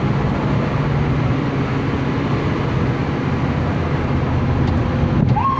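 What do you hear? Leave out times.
Scania P310 fire truck's diesel engine running steadily in the cab on the move.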